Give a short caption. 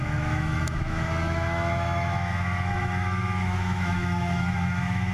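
Yamaha sport bike's engine at track speed, heard from the bike's own mount with wind rush, its note repeatedly climbing under acceleration and dropping through shifts and braking into corners.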